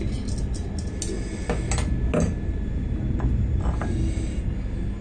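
Steel mesh tea strainer clinking and tapping against the rim of a glass tumbler: a scatter of sharp clicks, the loudest about two seconds in.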